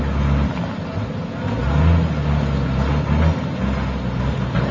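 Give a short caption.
Heavy diesel engine running under load, its note rising and falling, with a few sharp knocks.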